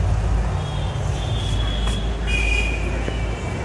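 A stainless steel squeeze cage being worked by hand: metal sliding on metal gives a thin high squeal about one and a half seconds in, then a second, lower squeal from about halfway on, over a steady low rumble.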